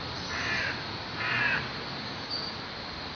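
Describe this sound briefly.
A crow cawing repeatedly.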